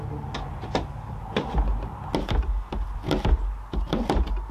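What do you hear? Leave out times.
Chef's knife slicing yellow squash and zucchini on a plastic cutting board.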